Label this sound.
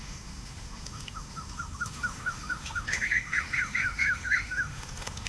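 water splashing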